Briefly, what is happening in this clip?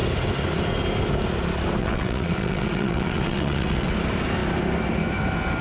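Motorcycle engine running under way.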